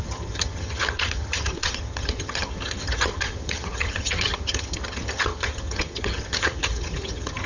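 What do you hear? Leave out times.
A deck of cards being shuffled by hand: a steady run of quick, irregular papery clicks and flicks.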